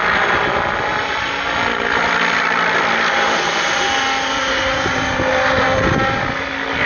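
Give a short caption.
Align T-Rex 700 Pro electric model helicopter flying overhead: the rotor and motor whine swells and fades several times as it manoeuvres and passes, its pitch gliding up and down.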